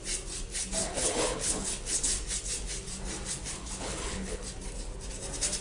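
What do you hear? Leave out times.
Small paintbrush rubbing lightly over watercolor paper in many quick, short strokes, the bristles scratching softly on the paper's surface.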